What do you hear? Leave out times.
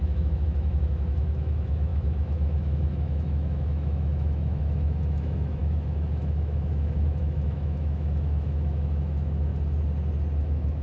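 Steady low drone of a vehicle's engine and tyre noise while driving, heard from inside the vehicle.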